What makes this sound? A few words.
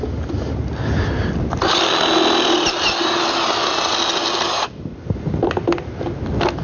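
power drill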